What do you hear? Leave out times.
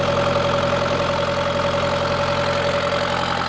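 Bobcat mini excavator's diesel engine idling steadily at constant speed.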